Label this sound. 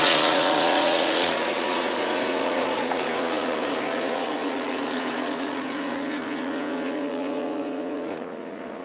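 race car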